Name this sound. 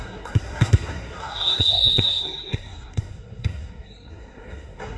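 volleyball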